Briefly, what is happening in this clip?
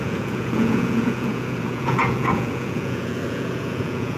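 Volvo EC140 crawler excavator's diesel engine running steadily while it digs and loads sand.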